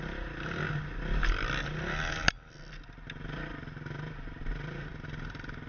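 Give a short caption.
2007 Yamaha YZ450F four-stroke single-cylinder dirt bike engine revving up and down as it is ridden hard over a motocross track, heard from a helmet-mounted camera with wind rush. A few sharp knocks and clatters come through.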